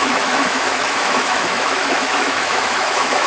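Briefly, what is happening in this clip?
Shallow stream water flowing and trickling over rocks, a steady rush with no breaks.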